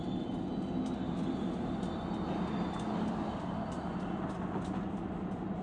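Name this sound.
locomotive horn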